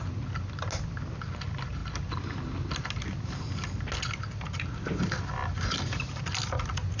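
Small scattered clicks and taps of metal parts as a guitar's Gibson-style toggle selector switch is handled and a thin pin punch is worked into it, with one sharp click about a second in.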